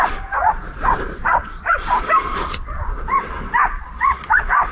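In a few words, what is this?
dogs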